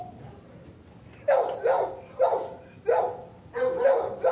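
Dog barking, a run of about seven barks beginning about one and a half seconds in.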